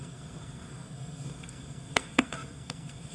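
Two sharp plastic clicks, a fraction of a second apart, about two seconds in: the flip-top cap of a chocolate syrup squeeze bottle being snapped open. Faint handling ticks over a low steady room hum.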